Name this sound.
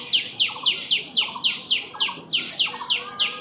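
bird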